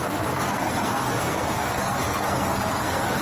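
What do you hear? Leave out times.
Clear water from a high-volume spring pouring over a small ledge into a creek: a steady splashing rush of falling water.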